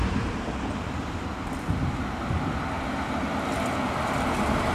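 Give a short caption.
Steady road-traffic noise.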